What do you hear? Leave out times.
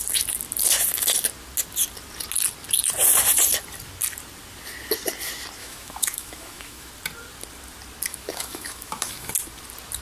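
A child eating noodles right at the microphone.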